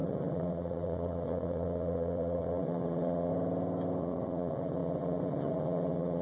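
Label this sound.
car engine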